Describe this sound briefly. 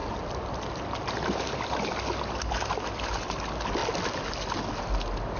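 River water rushing steadily, with wind rumbling on the microphone.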